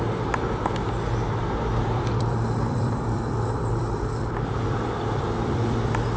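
Steady low hum of standing Tobu 8000 series electric trains, with a couple of faint clicks about half a second in.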